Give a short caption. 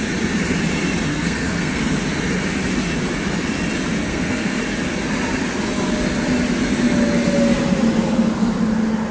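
Intercity passenger train rolling past on the track.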